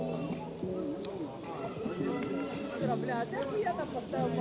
провулок Прибузький, Вінниця, Вінницька область, Україна - Alley12,7sound16makeshiftbeach
Ukraine / Vinnytsia / project Alley 12,7 / sound #16 / makeshift beach